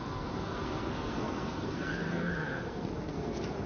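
Ocean surf washing on a sandy beach, with wind buffeting the microphone, as a steady rush. A brief faint tone sounds about halfway through.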